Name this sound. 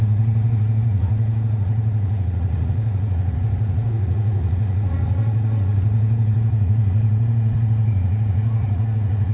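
diesel locomotive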